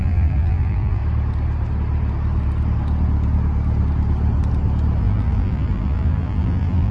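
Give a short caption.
2020 Chevrolet Corvette Stingray's 6.2-litre V8 idling steadily, a low, even hum heard from behind the car near the exhaust.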